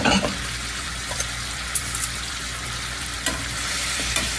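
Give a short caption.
Salmon fillets frying in butter in a frying pan: a steady sizzle.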